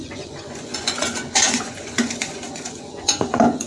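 Chopped onion, garlic, ginger and green chillies dropped by hand into a stainless steel mixer-grinder jar: scattered light clicks and taps of the pieces and fingers against the steel, with a few sharper ones about one and a half seconds in and near the end.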